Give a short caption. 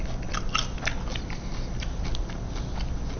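Close-miked crunching and chewing of a tortilla chip topped with queso.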